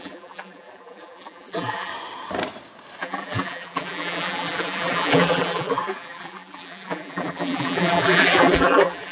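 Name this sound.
breathing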